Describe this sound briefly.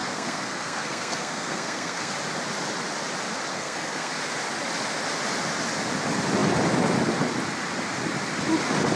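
Strong wind blowing over a lake, with small waves washing onto a pebble shore.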